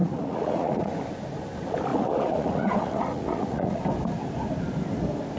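Wooden paddle strokes in the water beside a small wooden boat: an uneven sloshing and splashing, with a sharp knock about three and a half seconds in.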